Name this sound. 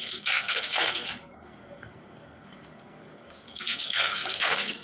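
foil wrapper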